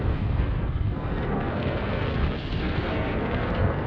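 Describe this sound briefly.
Wind rushing over the camera's microphone during a descent under an open parachute canopy: a loud, steady rumble of noise with no voices.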